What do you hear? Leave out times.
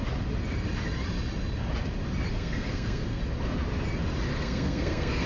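Freight train tank cars and covered hopper cars rolling past close by: a loud, steady rumble of steel wheels on rail, with scattered clicks from the wheels and couplers.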